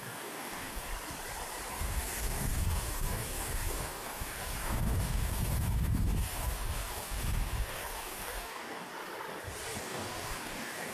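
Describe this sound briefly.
Mountain stream rushing over rocks in a gorge, a steady rush of water.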